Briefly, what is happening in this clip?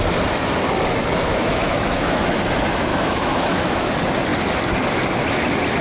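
River water running: a steady, unbroken rush of flowing water.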